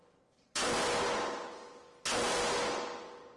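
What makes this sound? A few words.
pistol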